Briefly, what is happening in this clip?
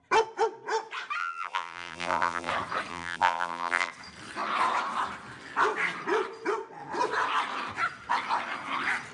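Dogs barking repeatedly and loudly.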